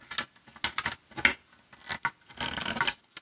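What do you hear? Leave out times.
Small clicks and taps of wires and metal parts being handled.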